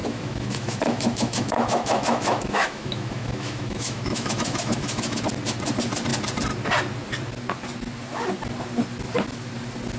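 Chinese cleaver chopping on a plastic cutting board, over a steady low hum. A run of quick strokes comes about a second in, then an even, faster run from about four to seven seconds, then a few scattered cuts.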